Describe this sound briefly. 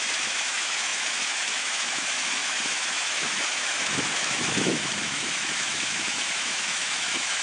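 Small waterfall splashing and trickling down rock ledges: a steady hiss of falling water, with a couple of brief low thumps.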